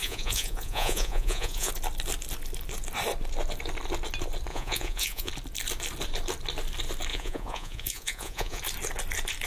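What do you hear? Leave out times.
Close-miked chewing of saucy fried skewer food: a dense, continuous run of wet crackling and crunching clicks.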